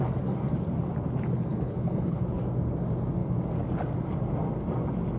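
Steady low drone of marine diesel engines from a passing cargo ship and the tugboat alongside it, with some wind on the microphone.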